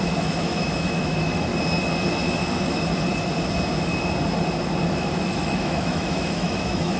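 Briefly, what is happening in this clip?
Steady whine and low drone of a jet airliner standing at the gate: a high whine held on one pitch over a constant rumble, unchanging throughout.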